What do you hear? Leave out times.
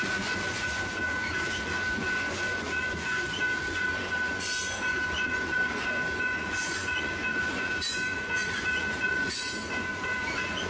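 Loaded coal hopper cars of a long freight train rolling past close by, wheels clattering over the rail joints in a steady rumble.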